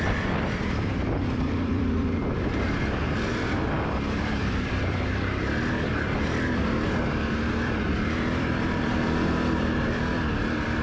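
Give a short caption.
Can-Am Renegade ATV's V-twin engine running steadily under way, its pitch rising and falling with the throttle.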